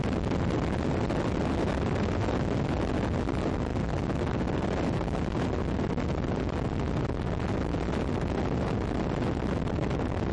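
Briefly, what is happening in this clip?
Steady rush of wind and road noise at highway speed, heard from inside a moving car.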